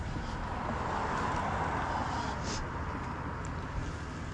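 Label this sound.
vehicle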